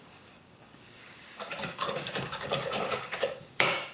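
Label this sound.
painting supplies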